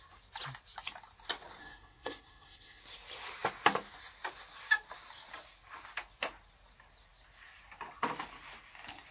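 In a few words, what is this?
rooster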